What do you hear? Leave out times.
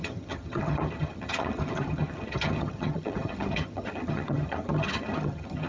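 Maytag front-load washer tumbling wet laundry.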